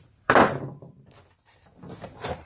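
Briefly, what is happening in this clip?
Screws being backed out of a Craftsman portable air station's plastic housing and the case halves handled and pulled apart: irregular clicks, scrapes and plastic knocks.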